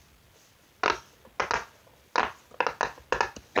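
Circular silicone pop-it fidget toy having its bubbles pressed: about a dozen short, sharp pops, a few spaced out at first and then quicker after about two seconds.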